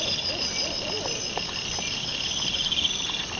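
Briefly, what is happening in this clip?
Night insects chirping in a steady repeating rhythm.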